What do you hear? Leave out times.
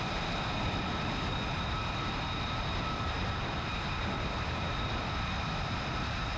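An F-35B's jet engine runs close by with a loud rush under a steady high whine.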